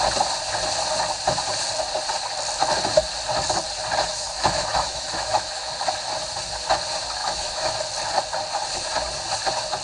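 Water rushing along a Cherub sailing skiff's hull as it sails fast through choppy water, with frequent irregular knocks as the hull meets the waves.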